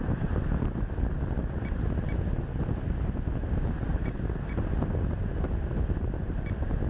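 Wind buffeting the microphone of a camera mounted on a flying radio-controlled model aircraft: a loud, steady, rough rush. Faint pairs of short ticks recur about every two and a half seconds.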